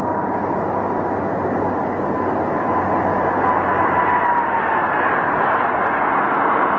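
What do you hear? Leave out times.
Airbus A330 airliner's jet engines on landing.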